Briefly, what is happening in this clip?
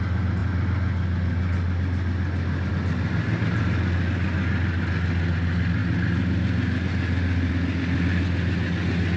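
Diesel locomotives running steadily with a low, even engine hum as a container freight train moves slowly along the line.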